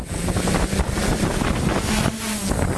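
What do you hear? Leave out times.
DJI F550 Flamewheel hexacopter's six motors and APC 10x4.5 propellers running, heard from the camera on the craft.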